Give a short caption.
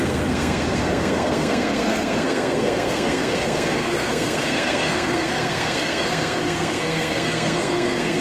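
Double-stack container cars of a freight train rolling past with a steady rumble and clatter of steel wheels on the rails.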